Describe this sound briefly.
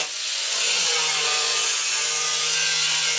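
Electric angle grinder with a cut-off wheel cutting through rusty steel fender sheet metal: a loud steady whine and hiss that dips briefly a few times as the cut goes on.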